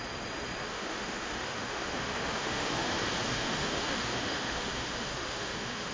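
Wind blowing through the forest: an even rushing noise that swells about halfway through and eases off again.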